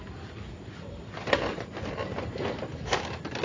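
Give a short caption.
A cloth rubbing and wiping over a motorcycle's bodywork, with scattered knocks and taps.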